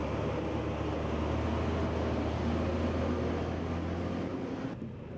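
Goods truck engine running with a steady low drone and road noise, which fades somewhat about four and a half seconds in.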